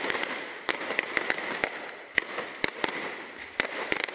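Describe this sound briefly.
Aerial fireworks display: shells bursting overhead with sharp bangs over a dense, continuous crackling.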